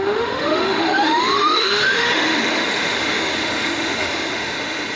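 A whirring, motor-like whine that rises in pitch over about two seconds, then holds steady and slowly fades.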